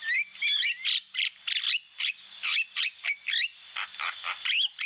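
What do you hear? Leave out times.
Javan myna singing vigorously: long runs of fast rattling chatter and clicks, mixed with short rising whistled notes and brief pauses.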